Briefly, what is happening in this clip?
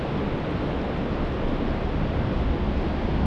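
A bus passing close by.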